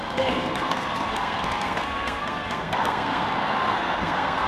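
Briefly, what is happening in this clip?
Badminton court sounds between rallies.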